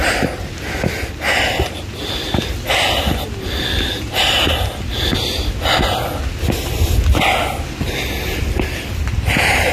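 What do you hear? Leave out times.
A hiker panting hard while climbing steep steps, a quick steady rhythm of heavy breaths in and out, with light footfalls on the wooden steps.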